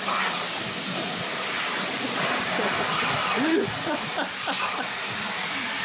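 Continuous hiss of compressed air spraying, with a few brief squeaks and clicks about three and a half to four and a half seconds in.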